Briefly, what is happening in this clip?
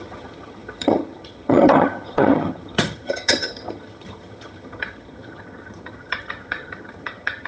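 Kitchen clatter as curry ingredients are tipped into a frying pan.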